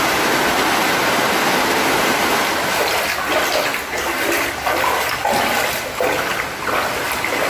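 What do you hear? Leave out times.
Floodwater rushing across a floor, with irregular splashing.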